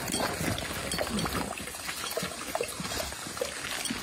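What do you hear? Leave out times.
Dogs splashing in a shallow muddy puddle, pawing at the water and drinking from it: faint, irregular little wet splashes and slaps.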